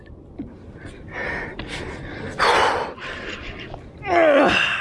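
A man breathing hard with exertion while landing a big tarpon by hand: a sharp breath just under halfway through, then a loud gasping exhale that falls in pitch near the end.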